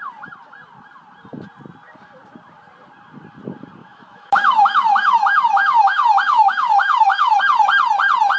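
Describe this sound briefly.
Emergency vehicle siren in a rapid yelp.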